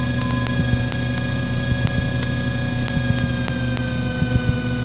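Steady hum of the Cherokee Arrow's idling engine heard through the cockpit intercom feed, dipping slightly in pitch about three and a half seconds in, with sharp irregular clicks on the line.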